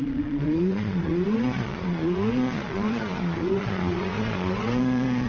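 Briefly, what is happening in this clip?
Yamaha two-stroke snowmobile engine, heard close from the rider's seat, revving hard and backing off again and again as it is throttled through a tight snowcross course.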